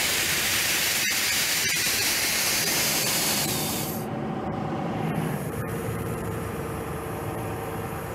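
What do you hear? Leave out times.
Diesel screw compressor with a Cummins 6BT5.9 six-cylinder diesel running at high revs, compressed air rushing out through its discharge muffler.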